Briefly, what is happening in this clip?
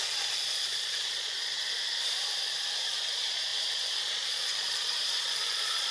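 Steady high-pitched insect chorus, a continuous shrill hiss that holds the same pitch throughout.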